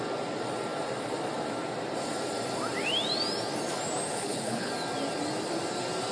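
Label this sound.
CNC router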